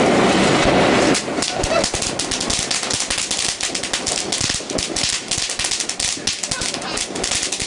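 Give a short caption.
Ground firework burning on paving.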